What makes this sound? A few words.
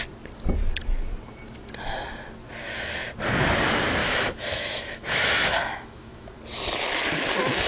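noodle slurping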